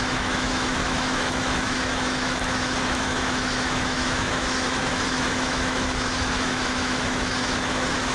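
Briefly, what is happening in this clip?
Brushless electric motor and propeller of an F27 Stryker RC flying wing, heard from a camera on its nose in flight.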